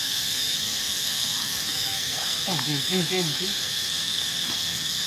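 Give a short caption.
Steady, high-pitched chorus of insects.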